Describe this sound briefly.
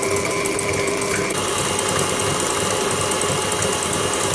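KitchenAid Ultra Power stand mixer running with its wire whip beating egg yolks, sugar and melted butter in its stainless steel bowl: a steady motor hum and high whine with fine rapid clicking.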